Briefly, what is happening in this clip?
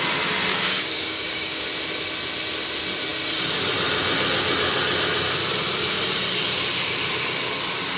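Belt grinder with a coarse 24-grit abrasive belt grinding a knife bevel, the blade held in a grinding jig against the running belt. A steady grinding hiss over the motor hum, louder during each pass and dropping back between passes, about four passes in all.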